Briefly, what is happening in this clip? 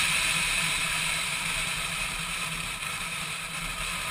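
Motorcycle engine running with wind rushing over the mic while riding.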